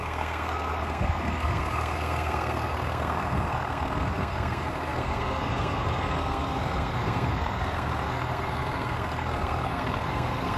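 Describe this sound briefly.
A vehicle engine idling steadily, just after being started.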